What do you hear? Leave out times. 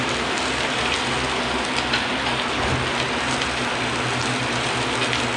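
Whole fish sizzling steadily in oil on the hot ridged plate of an electric griller, with a few short clicks scattered through.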